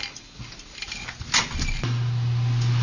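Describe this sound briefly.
A click.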